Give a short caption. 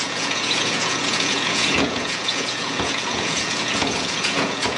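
Tomato washing machine running: a steady motor hum under a constant rush of spraying water, with tomatoes knocking against the machine and into plastic crates now and then.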